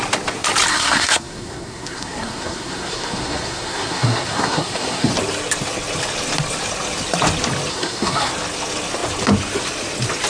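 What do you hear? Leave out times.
Water lapping and trickling against the hull of a drifting fishing boat, with scattered small knocks and clicks of gear on the boat and a faint steady hum.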